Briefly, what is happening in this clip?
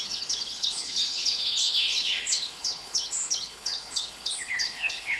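Forest bird chorus: many birds singing at once, with rapid trills, chirps and whistled phrases overlapping throughout.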